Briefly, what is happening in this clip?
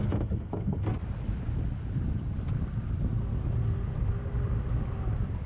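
Strong wind buffeting the microphone over the wash of the sea around a small boat.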